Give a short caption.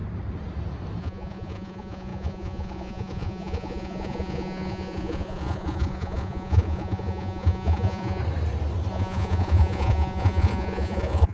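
Trams and road traffic passing on a city street.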